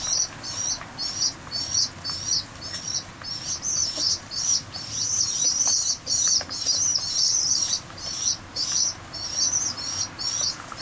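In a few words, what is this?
pigeon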